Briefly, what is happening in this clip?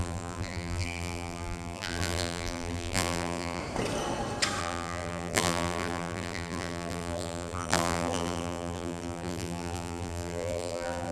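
Badminton rackets hitting a shuttlecock: sharp cracks at irregular intervals during rallies, echoing in a large hall, over a background of players' voices.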